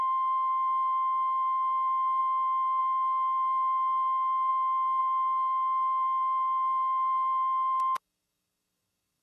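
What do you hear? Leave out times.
Broadcast 1 kHz reference tone.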